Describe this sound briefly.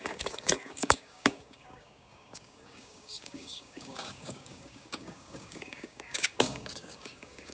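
Hands working a braided stainless dishwasher supply line and its brass fitting under a dishwasher.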